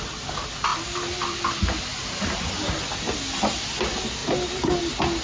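Hot oil sizzling in a pot of deep-frying food: a steady hiss with scattered sharp pops and crackles.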